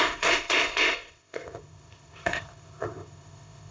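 Steel hammer tapping four times in quick succession on the side case cover of a 1985 Honda ATC 125M engine to break it loose from its gasket, used in place of a rubber mallet. Three lighter knocks follow as the cover comes free.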